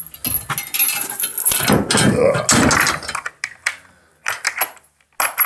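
Irregular metallic clinking and jangling with knocks and rustling, busiest over the first three seconds, then a few scattered clicks.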